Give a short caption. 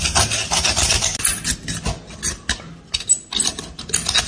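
A thin steel pick scraping hardened dirt and rust crust off a corroded pistol frame, in quick, irregular scratching strokes.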